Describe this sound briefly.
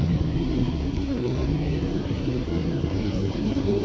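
Road traffic close by: the low rumble of jeepney and car engines.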